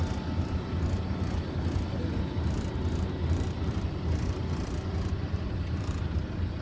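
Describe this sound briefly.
IVECO TurboStar 190-48's 17.2-litre twin-turbo V8 diesel idling steadily.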